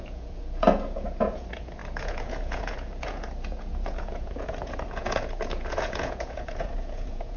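Anti-static bag crinkling and rustling in the hands as a graphics card is slid out of it.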